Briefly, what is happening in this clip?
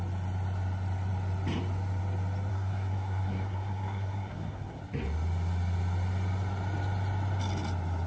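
Heavy diesel engine running with a steady low drone as a dump truck tips its bed to unload dirt, with a few sharp knocks.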